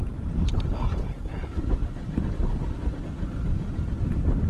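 Steady wind rumbling on the microphone, with a few light clicks and knocks in the first second or so.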